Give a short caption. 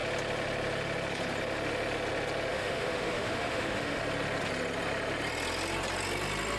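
Mahindra 1626 compact tractor's engine running steadily while digging pond clay.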